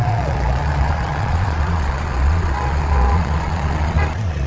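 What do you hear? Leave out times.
Pickup trucks driving past on the road, a steady rumble of engines and tyres.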